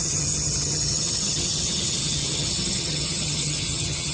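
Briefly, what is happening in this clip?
A steady low machine hum.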